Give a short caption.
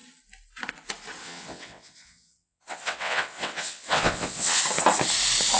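A slime-filled rubber balloon handled close to the microphone: bursts of rubbing and clicking.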